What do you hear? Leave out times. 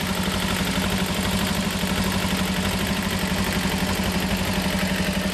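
2009 Kawasaki Ninja 250R (EX250) parallel-twin engine idling steadily.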